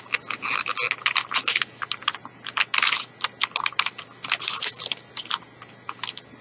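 Plastic clicking and clacking of a 2x2x4 Rubik's-type cube's layers being turned by hand, in quick irregular runs of clicks. The cube turns stiffly.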